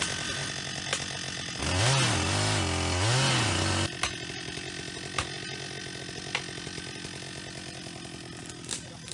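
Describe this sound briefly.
Chainsaw cutting into an ash trunk to fell it.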